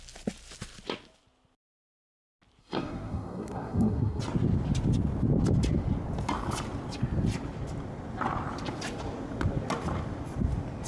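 Tennis balls struck by racquets on an outdoor hard court: a string of sharp pops every second or two over a low, steady background rumble, with children's voices. It begins after a few quick clicks and a short silence about one and a half seconds in.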